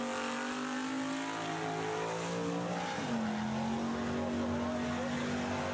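1955 Chevy drag car's engine at full throttle, pulling away down the drag strip: the pitch climbs, dips once about three seconds in at a gear change, then holds steady.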